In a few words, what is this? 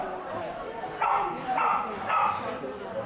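dog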